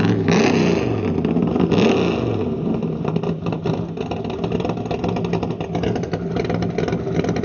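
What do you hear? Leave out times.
Nitrous-equipped square-body Chevrolet Silverado drag truck's engine idling steadily.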